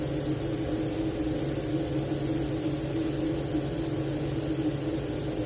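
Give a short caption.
A steady, unchanging machine hum: a low drone under a stronger mid-pitched hum.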